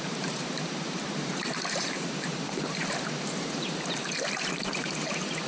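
Light splashing and sloshing of shallow water from a hooked whiting thrashing at the surface as it is landed, with small splashes about one and a half seconds in and a busier patch around four seconds in.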